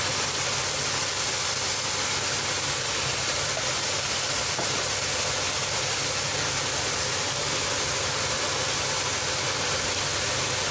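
Mushrooms, onions and bacon sizzling steadily in a frying pan, with a couple of faint clicks about halfway through.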